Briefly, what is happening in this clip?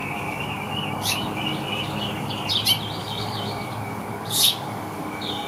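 Songbirds calling.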